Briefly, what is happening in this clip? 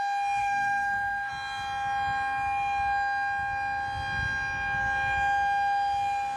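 Federal Signal 2001-SRN electromechanical rotating siren sounding a steady alert tone at one constant pitch. Its loudness rises and falls a little as the horn turns.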